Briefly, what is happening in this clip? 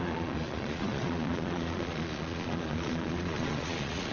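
Freight train's tank cars and covered hoppers rolling past close by, their steel wheels running on the rails in a loud, steady din.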